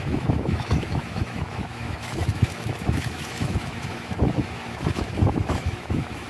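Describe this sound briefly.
Plastic packaging and cardboard rustling and crinkling as parts are rummaged through in a box, with irregular small knocks.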